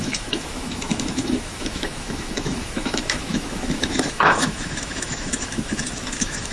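Light, irregular clicks and ticks of a hand screwdriver backing out the small screws that hold the cartridge in a Pfister brass tub-and-shower rough-in valve, with one sharper click a little past four seconds in. The cartridge is coming out so that soldering will not damage it.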